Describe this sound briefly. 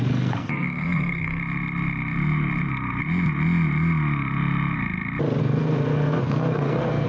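Enduro motorcycle engines running and revving over rough ground.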